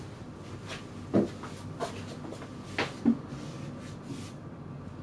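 A few light knocks and taps at irregular intervals, from a card and brush being handled on a tabletop, over faint steady room noise.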